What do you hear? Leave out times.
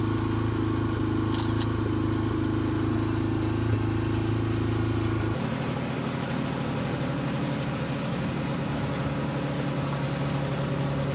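A dirt bike's engine idles steadily.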